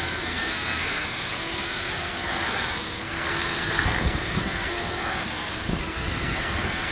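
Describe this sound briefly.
Electric RC helicopter spooling up.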